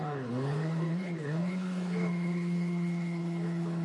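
An engine running steadily with a strong hum. Its pitch drops sharply and recovers twice in the first two seconds, then holds steady.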